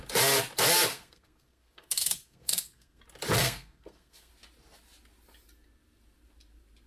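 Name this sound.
drill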